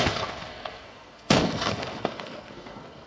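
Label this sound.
cannon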